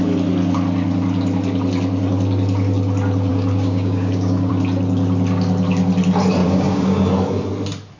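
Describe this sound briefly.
Leafcasting machine running: a steady electric pump hum over rushing water as the pulp-laden water circulates and drains down through the mesh screen.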